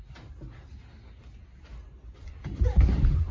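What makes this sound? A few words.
thump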